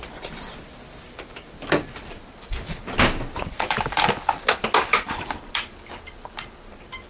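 Cling-film-wrapped breads being picked up and moved about on a plate: a string of irregular sharp clicks and light knocks, the loudest about three and five seconds in.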